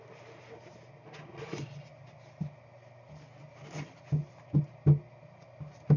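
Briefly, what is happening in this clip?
Cardboard trading-card hobby box being cut open and handled: shrink wrap slit with a blade, the lid lifted off and the packs reached for. This gives a string of irregular taps, knocks and scuffs against the table.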